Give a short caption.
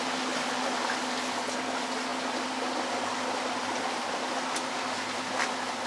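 Boat engine running at a steady low speed, a constant hum over a steady wash of water along the hull.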